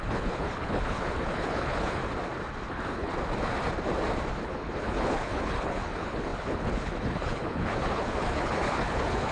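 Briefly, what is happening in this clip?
Steady, loud wind buffeting the microphone of a camera on an electric bike at freeway speed (about 60 mph), mixed with road and passing-traffic rumble.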